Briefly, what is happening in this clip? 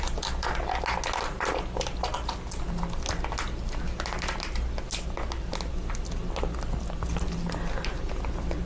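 Plastic sauce pouch crinkling and crackling in irregular bursts as it is squeezed and kneaded by hand to push thick spicy sauce out through its spout.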